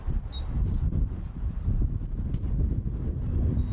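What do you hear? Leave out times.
Wind buffeting the camera's microphone outdoors: a loud, gusty low rumble that rises and falls unevenly, with two brief dips.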